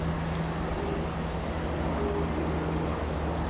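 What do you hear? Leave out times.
European fire-bellied toads calling from the pond.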